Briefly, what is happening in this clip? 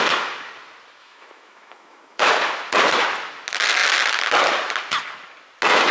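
Aerial fireworks display.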